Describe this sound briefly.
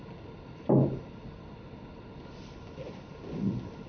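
Billiard balls clicking against each other and the rack as a nine-ball rack is pushed tight by hand.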